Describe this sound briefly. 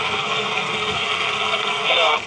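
Battery-powered talking parrot toy running, with a loud steady whirring hiss as its wings flap.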